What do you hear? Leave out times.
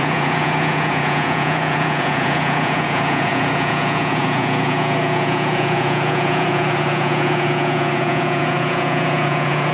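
Turbocharged Chevrolet Bowtie-block engine in a 1992 GMC Typhoon idling steadily, the engine speed holding constant throughout.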